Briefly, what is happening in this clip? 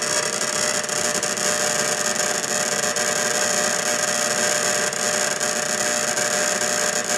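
Steady hiss of static with constant electrical hum tones running through it.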